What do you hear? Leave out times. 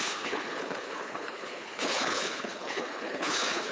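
A 20-shot, 500-gram consumer firework cake firing shot after shot.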